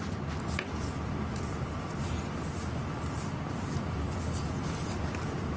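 Bristle brush rubbing through a cat's fur in short scratchy strokes, with a sharp click about half a second in and another near the end.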